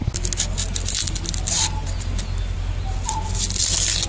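Knife blade scraping and slicing the papery skin off a small red onion: a few crisp rasps, loudest about a second in and again near the end.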